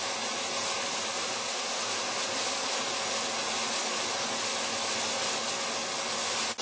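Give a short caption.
Dahlstrom coil slitting line running, slitting sheet metal into narrow strips: a loud, steady machine noise with a few steady hum tones underneath.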